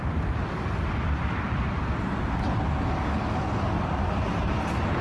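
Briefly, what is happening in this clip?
Steady outdoor background noise of road traffic, with wind rumbling on the microphone.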